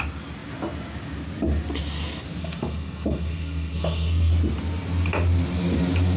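Hands spreading and stretching an oiled sheet of parotta dough on a kitchen slab: scattered soft knocks and clicks a second or so apart, with a low hum coming up in the second half.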